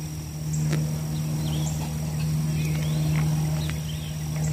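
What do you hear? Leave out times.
A steady low hum with many short, rising bird chirps over it.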